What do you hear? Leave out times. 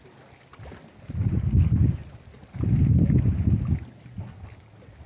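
Wind buffeting the microphone in three uneven low rumbling gusts.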